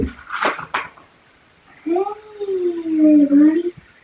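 A few light knocks, then one long drawn-out voiced call of about two seconds that rises and then slowly falls in pitch.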